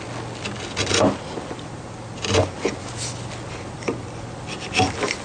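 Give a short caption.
Wood chisel paring the rounded ends of a router-cut mortise square, in about eight short cuts with pauses between.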